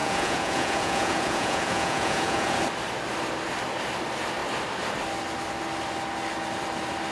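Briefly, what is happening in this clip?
Class 50 diesel locomotive's English Electric 16-cylinder engine idling.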